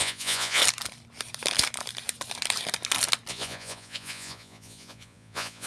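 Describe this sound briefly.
Foil wrapper of a 2018 Panini Unparalleled football card pack being torn open and crinkled.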